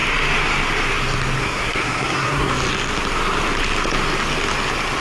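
N-gauge model train running along the track, picked up by a camera riding on it: a steady whirring rumble with a low hum, and faint ticks of the wheels over the rail from about halfway through.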